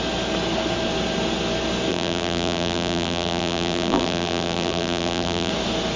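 Steady rushing air noise with a faint steady tone under it, and one short chirp about three and a half seconds in.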